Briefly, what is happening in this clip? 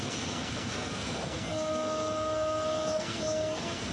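Passenger train running, its wheels and carriage rumbling steadily as heard from an open doorway.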